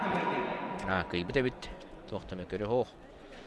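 Men's voices give two short shouts over the noise of a sports hall, then drop to quieter hall noise about three seconds in.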